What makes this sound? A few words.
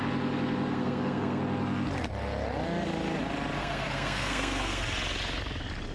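paramotor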